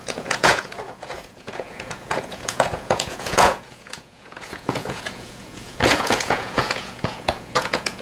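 Toy parts and packaging being handled: scattered clicks and knocks with light crinkling, with two sharper knocks about one second and three and a half seconds in.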